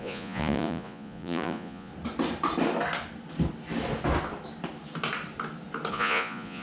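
Kitchen clatter as dry ingredients are measured into a mixing bowl: containers and utensils clinking and knocking on the counter, irregularly, with one sharper knock about four seconds in.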